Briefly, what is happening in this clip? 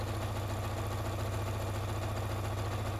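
Electric sewing machine stitching at a steady, fast speed, its needle strokes blurring into a continuous hum.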